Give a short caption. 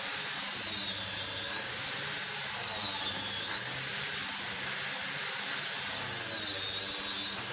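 Electric hand grinder fitted with a sanding disc, running with a steady high whine and a rough hiss as it sands wood.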